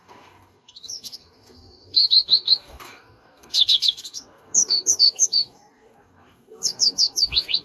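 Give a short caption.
Great tit singing: strings of repeated high two-note "tea-cher" phrases, alternating with bursts of rapid down-slurred notes, in phrases broken by short pauses.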